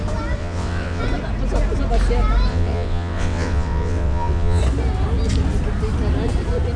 Gdańsk, Polska - IKM picnic 1
Dźwięki nagrano podczas pikniku zrealizowanego przez Instytut Kultury Miejskiej.
Nagrania dokonano z wykorzystaniem mikrofonów kontaktowych.
11 August, 13:00